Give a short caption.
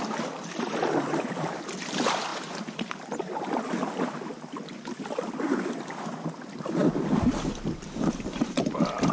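Plastic sit-on-top kayak being paddled across a river: irregular paddle splashes in the water.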